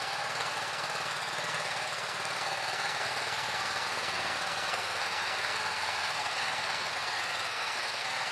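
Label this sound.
motorcycle engine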